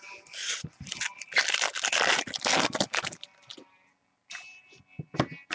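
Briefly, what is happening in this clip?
Trading cards and their plastic and foil packaging being handled by hand.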